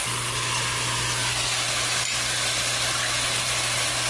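Onion, garlic and curry paste sizzling steadily in oil in a cast iron pot on low heat. A faint low hum runs underneath, and there is a single click about two seconds in.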